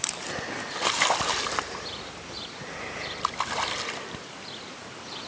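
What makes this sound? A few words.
fish splashing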